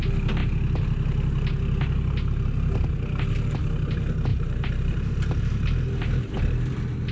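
A Toyota Land Cruiser 70 series engine running steadily at low revs on a wet track. Sharp clicks and knocks come about two a second over it.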